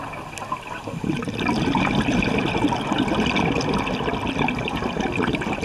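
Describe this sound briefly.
Scuba regulator breathing underwater.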